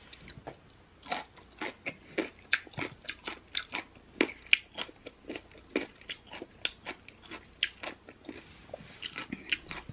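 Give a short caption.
Crisp crunching and chewing of raw green baby mango slices dipped in chili sauce.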